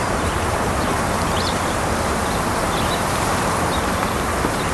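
Steady outdoor background noise of open countryside, with a few faint high chirps of birds or insects.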